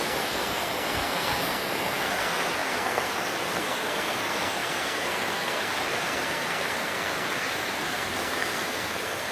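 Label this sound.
creek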